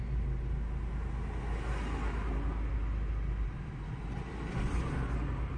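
Low steady rumble of a car waiting in traffic, heard from inside the cabin, with oncoming cars passing close by; two of them swell up briefly, about one and a half and four and a half seconds in.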